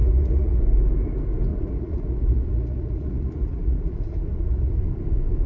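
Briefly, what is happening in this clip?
Car driving at low speed, a steady low rumble of engine and road noise heard from inside the cabin.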